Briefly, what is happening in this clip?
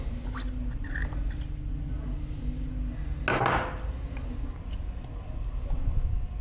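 Aluminium parts of a Turin DF83 flat-burr coffee grinder being handled as its adjustment collar is taken off and the top burr carrier lifted away: light metal clicks and rubbing.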